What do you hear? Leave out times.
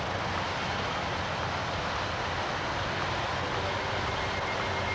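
Steady rumble of running vehicle engines and road traffic.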